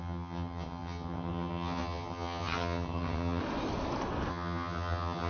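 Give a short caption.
1/12-scale RC crawler with a 370 motor and reduction gearbox driving over gravel and dirt: the motor and drivetrain run continuously while the tyres grind on loose stones, with a few sharp clicks and knocks along the way.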